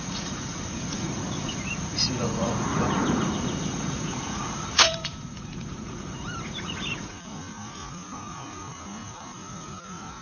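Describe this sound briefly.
A steady, high insect chorus in the background.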